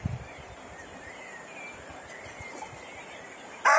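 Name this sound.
rooster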